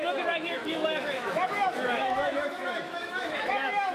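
Several voices talking over one another: press photographers calling out to people posing for pictures.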